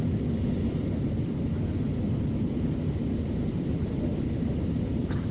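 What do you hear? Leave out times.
Steady engine and air noise inside the cabin of an Airbus A319 airliner in flight just after takeoff.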